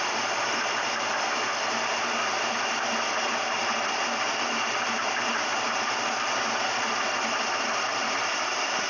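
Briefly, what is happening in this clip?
Jarbe F2-CM universal milling machine running its power feed, driving the table along the X and Y axes at once. A steady mechanical whir with fine, rapid ticking throughout.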